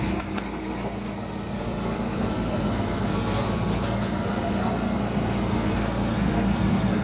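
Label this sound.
wheel loader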